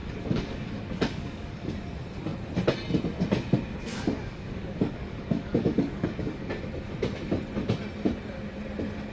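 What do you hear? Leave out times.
Train running along the tracks, its wheels clattering irregularly over rail joints and points above a steady rumble, heard from on board.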